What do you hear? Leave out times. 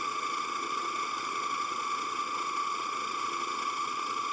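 KitchenAid food processor motor blending tomatoes, red kidney beans, onions and peppers into a smooth chili base.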